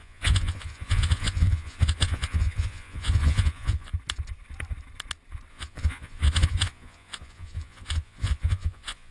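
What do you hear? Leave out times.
Mountain bike ridden fast down a bumpy dirt singletrack, heard from on the bike: wind buffeting the microphone in uneven gusts of low rumble, over constant rattling and knocking of the bike and tyres on the rough trail.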